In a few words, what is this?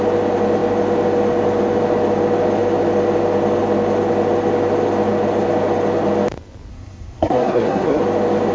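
hum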